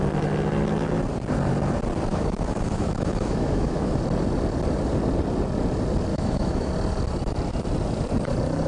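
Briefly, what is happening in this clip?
A Kawasaki Ninja 650's parallel-twin engine running at road speed, with heavy wind rush on the microphone.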